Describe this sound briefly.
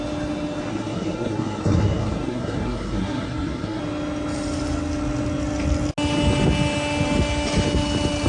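Engine running steadily with a constant low hum.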